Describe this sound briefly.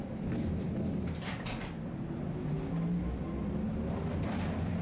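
ZiU-682G trolleybus traction motor whining and rising in pitch as it pulls away and accelerates, heard from inside the cabin over the body's rumble.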